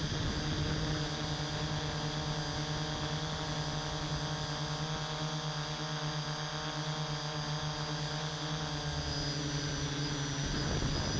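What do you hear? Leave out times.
Hexacopter's six brushless motors and 11-inch propellers droning steadily in flight, heard from the camera mounted on the craft.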